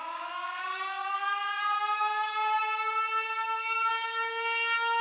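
One long horn-like note that slides up in pitch over the first second or so, then holds steady and swells louder.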